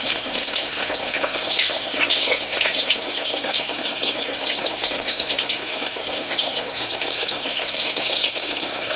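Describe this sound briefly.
Tap water running into a ceramic washbasin while hands are rubbed and rinsed under the stream: a steady splashing with many small sharp spatters as the water breaks over the moving hands.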